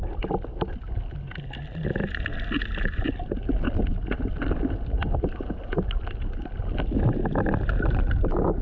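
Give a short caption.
Underwater sound picked up by an action camera submerged among reef fish: a heavy muffled rumble of moving water with steady crackling clicks and gurgling bubbles throughout.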